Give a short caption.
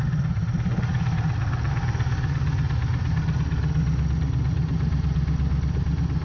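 Supercharged LS V8 in an open jet boat running steadily with the boat under way, a deep, even engine drone under a steady rush of noise.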